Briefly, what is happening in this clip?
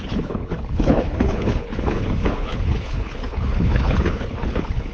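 Mountain bike riding a forest trail, with wind buffeting the camera microphone and tyres and frame rattling and knocking over the rough ground.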